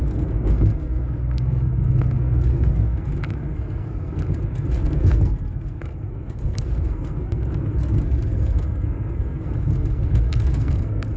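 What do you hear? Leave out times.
Car's engine and road rumble heard from inside the cabin while driving through slow city traffic.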